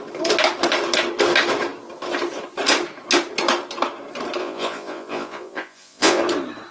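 Tabletop mini foosball game in play: plastic player figures and ball clacking, and the metal rods knocking in the table as they are spun and slammed. The clacks come fast and irregular, with a brief lull and then a sharp knock near the end, over a faint steady hum.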